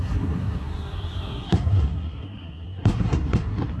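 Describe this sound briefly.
Fireworks display: shells bursting with sharp bangs over a continuous crackle and rumble.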